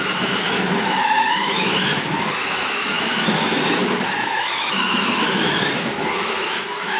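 Remote-control toy Ford GT sports car driving on a wooden floor: its small electric motor whines, rising and falling in pitch as the car speeds up and slows, over a steady hiss of wheels and gears.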